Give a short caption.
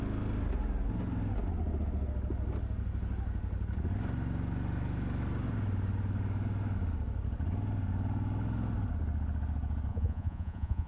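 CF Moto 850XC ATV's V-twin engine running under way, revving up and down with the throttle.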